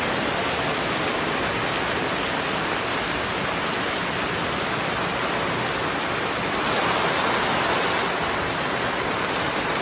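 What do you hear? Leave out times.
Heavy rain falling steadily, with water streaming off a roof edge, as a continuous even hiss.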